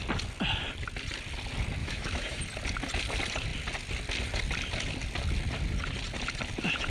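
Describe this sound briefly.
Mountain bike riding down rocky, rooty dirt singletrack, heard from a camera mounted on the bike: a steady low rumble of wind buffeting the microphone and knobby tyres rolling over dirt, with frequent sharp clicks and knocks of the bike rattling over rocks and roots.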